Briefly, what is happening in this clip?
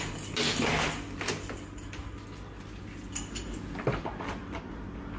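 A uPVC back door being opened: its lever handle and lock clack.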